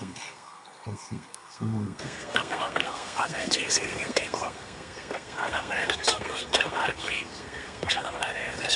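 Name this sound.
whisper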